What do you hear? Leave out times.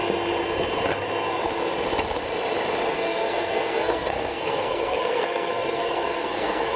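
Electric hand mixer running steadily at one speed, its beaters whisking eggs and sugar in a glass bowl until lightly fluffy.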